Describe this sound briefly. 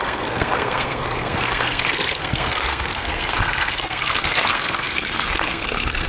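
Water trickling steadily from a wall fountain's spout into a metal trough, with light splashing as a hand is moved through the water.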